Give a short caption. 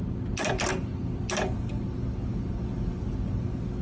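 Pioneer RT-1020L reel-to-reel tape deck's transport keys being pressed: about twenty sharp mechanical clicks at irregular intervals, some in quick runs, over a steady low hum.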